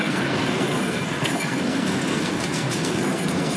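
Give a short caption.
Steam locomotive approaching with a passenger train, its exhaust beats coming in a steady quick rhythm.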